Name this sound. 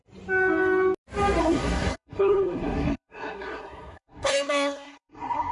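train horn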